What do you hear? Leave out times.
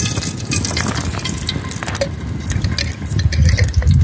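Kitchen sounds: small clinks and scrapes of a utensil working in a pot.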